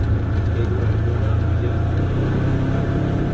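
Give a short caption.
Side-by-side UTV engine running while driving.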